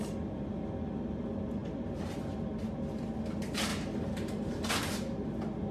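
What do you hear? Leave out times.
Raw marinated meat being handled and threaded onto bamboo skewers.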